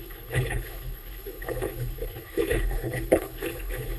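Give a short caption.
Small waves slapping and lapping irregularly against the hull of a small boat rocking in choppy water.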